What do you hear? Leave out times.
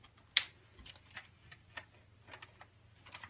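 A paper sewing pattern being folded and pressed flat on a wooden table: scattered crinkles, clicks and taps of the paper.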